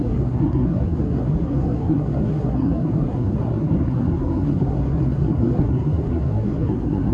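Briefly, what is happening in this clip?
Steady cabin noise inside a Boeing 737-700 on approach: the even rush of airflow and the hum of its CFM56-7B turbofan engines, with a low, unchanging drone.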